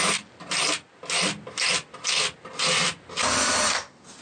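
Cordless drill running in about seven short spurts, with one longer run about three and a half seconds in, as a bit matched to the hole size is pushed into hole after hole of a perforated bentwood seat. The bit is not cutting wood, only clearing packed-in dirt out of each hole.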